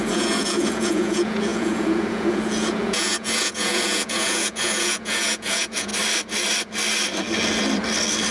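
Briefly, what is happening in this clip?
A wood lathe running with a steady hum while a turning tool cuts the spinning resin shift knob and its timber neck, a scraping rasp that swells and eases as the tool is worked along.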